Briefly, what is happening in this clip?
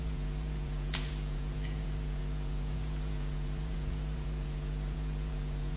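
Steady electrical mains hum from the microphone and sound system.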